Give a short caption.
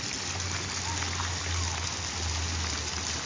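Splash-pad fountain jets spraying up and splashing back onto the wet tiled floor: a steady rush of water.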